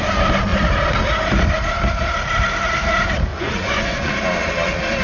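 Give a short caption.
Traxxas TRX-4 RC crawler's electric motor and geared drivetrain whining as the truck drives.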